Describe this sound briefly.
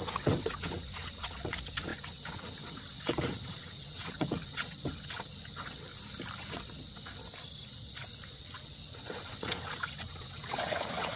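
Steady high-pitched insect chorus, crickets or cicadas chirring without a break.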